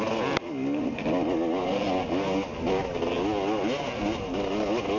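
Off-road dirt bike engine under hard riding, its revs rising and falling quickly over and over. The sound cuts out briefly about half a second in.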